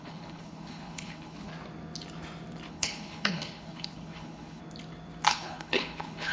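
Close-miked chewing of a mouthful of rice noodles, with a few crisp crunches in the second half as raw bitter melon is bitten, over a steady low hum.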